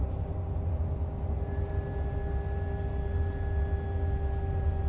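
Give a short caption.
Inside the cabin of a Mercedes-Benz Travego 15 SHD coach on the move: a steady low rumble, with the retarder's whine in several tones falling slowly in pitch as it brakes the coach.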